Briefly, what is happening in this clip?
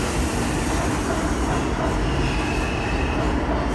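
An R142 subway train pulls out and accelerates past on the adjacent track, a steady rolling rumble that grows louder as it picks up speed.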